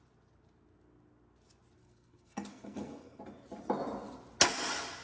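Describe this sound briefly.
Rusty sheet-steel parts of an old Pittsburg Cub water heater scraping and clanking as loose clips and a curved strap are worked free by hand.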